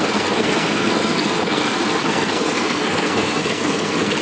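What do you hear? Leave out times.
Used Akari twin-tub washing machine running.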